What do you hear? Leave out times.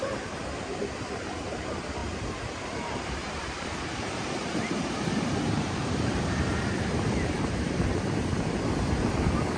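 Ocean surf breaking and washing up the beach.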